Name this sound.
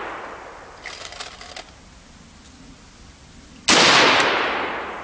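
rifle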